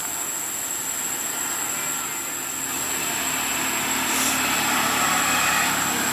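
A road vehicle passing by, its engine and tyre noise swelling to a peak about five and a half seconds in and then fading.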